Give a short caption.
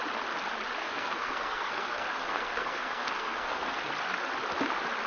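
Shallow creek flowing steadily over a rocky bed.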